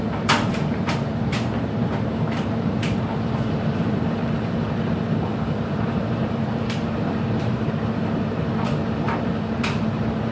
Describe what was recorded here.
Recordist: Saso Puckovski. Inside the laundry room of the Nida Art Colony while the dryer was running. Recorded with ZOOM H2N Handy Recorder.